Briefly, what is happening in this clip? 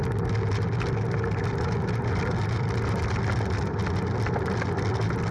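Steady rushing and low rumble as a bicycle descends a mountain road: wind over an action camera's microphone, with tyre and road vibration coming through its loose mount.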